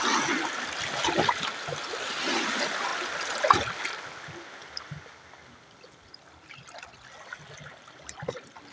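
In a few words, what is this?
waves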